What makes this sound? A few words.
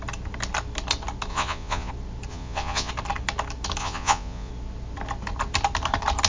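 keyboard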